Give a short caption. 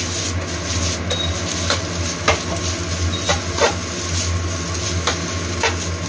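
Metal spoon scraping and clicking against a wok as fried rice is stirred and tossed, in irregular knocks, over the steady low hum of an induction cooktop.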